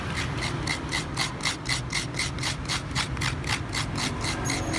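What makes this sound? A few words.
coconut scraping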